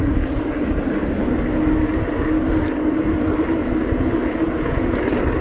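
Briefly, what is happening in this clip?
Electric mountain bike riding along a paved road: a steady whine from the drive and knobby tyres slowly rising in pitch as the bike picks up speed, over wind and road rumble.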